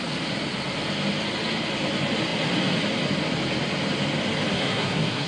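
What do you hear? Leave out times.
Scania N230UB single-deck bus's five-cylinder diesel engine running, with rumble and hiss heard inside the passenger saloon.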